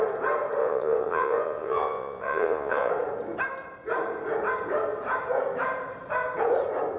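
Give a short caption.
A group of dogs barking.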